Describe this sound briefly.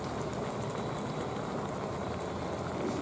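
Turmeric curry broth full of micro eels boiling in a wok.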